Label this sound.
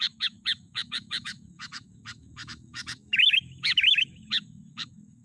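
bulbul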